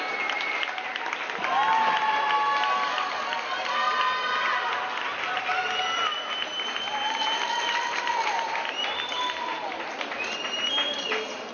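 Spectators in a sports hall calling out, cheering and clapping, with many overlapping high-pitched shouts and some drawn-out calls. The calls are loudest about a second before the end.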